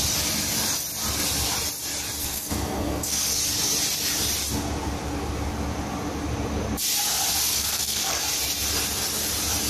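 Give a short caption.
DeVilbiss GTi Pro Lite spray gun hissing as it sprays matt clear coat.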